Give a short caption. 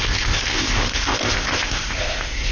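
Mountain bike descending a dirt forest trail: tyres rolling on dirt and wind rumbling on the camera microphone, with scattered clicks and rattles from the bike.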